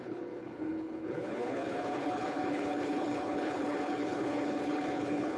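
Countertop blender running, blending masa harina into chicken broth. The motor hums at a lower speed, rises in pitch about one and a half seconds in, then holds steady at the higher speed.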